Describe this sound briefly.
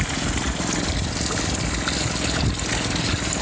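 Suzuki 40 hp outboard motor idling, with its cooling-water tell-tale stream trickling into the water beside the leg, a sign that the cooling system is pumping.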